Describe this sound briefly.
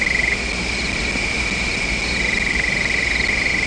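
Steady chorus of calling insects and frogs: a continuous high trill, with a faster pulsing chirp above it that drops out and returns.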